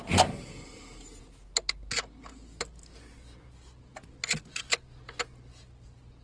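Small metal parts handled and fitted at the banjo bolt of a diesel injection pump's boost-compensator diaphragm housing: a knock and rustle at the start, then a scatter of sharp metallic clicks. The bolt is being refitted with fresh sealing washers to seal a leak that had cost the engine its boost.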